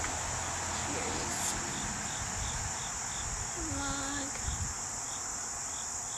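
A cricket chirping steadily, about three chirps a second, over a low, unsteady rumble.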